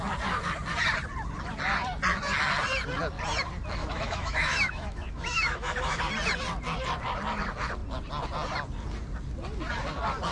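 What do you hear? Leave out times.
A large flock of Canada geese and white domestic geese honking, many calls overlapping without a break.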